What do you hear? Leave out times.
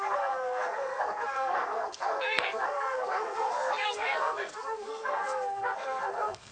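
A pack of hunting dogs barking and howling over one another without a break: hog dogs baying a wild boar in the brush.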